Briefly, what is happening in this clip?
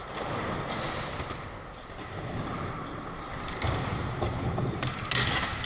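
Skateboard wheels rolling over the park surface with a rumble that swells and fades.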